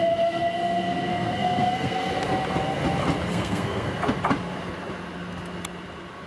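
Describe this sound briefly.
Train running at the station, a steady rumble with high steady whines and a tone that rises slowly in pitch as it gathers speed.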